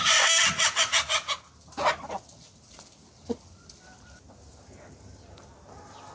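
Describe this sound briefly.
Chickens calling.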